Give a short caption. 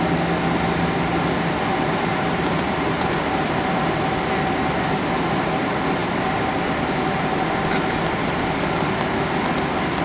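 Steady cabin noise of a Boeing 777 taxiing at low engine power.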